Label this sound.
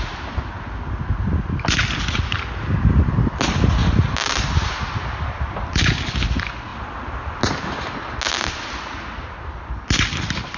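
fireworks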